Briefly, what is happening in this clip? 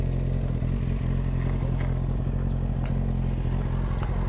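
Superbike engines idling steadily at a standstill.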